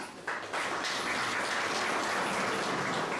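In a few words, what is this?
applause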